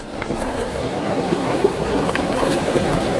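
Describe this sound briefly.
Shallow mountain stream rushing and babbling steadily over stones, heard close to the water's surface. A few brief knocks sound over it.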